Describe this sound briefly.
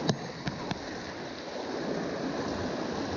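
Shallow rocky stream rushing and splashing over boulders.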